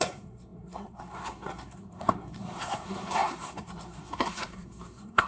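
Unboxing handling sounds: a small plastic alarm unit set down on a stone countertop, cardboard box flaps rustling and scraping, and scattered sharp clicks and taps, the sharpest a little before the end.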